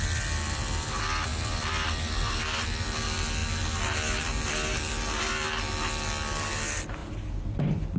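Electric dog-grooming clippers fitted with a #40 blade running while cutting through a tight felted mat around a Shih Tzu's foot, getting louder and softer in waves as the blade works through the mat. The clippers stop about six and a half seconds in, followed by a sharp click.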